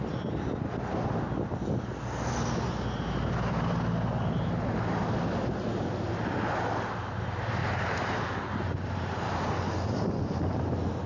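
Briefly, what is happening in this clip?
Road traffic on a highway: cars and a truck passing one after another, each one swelling and fading as it goes by.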